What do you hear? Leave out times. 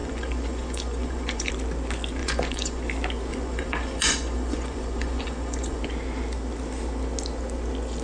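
Close-miked chewing and biting of a chicken quesadilla and tortilla chips: soft wet mouth sounds with scattered crunches and a few sharper clicks, over a steady low hum.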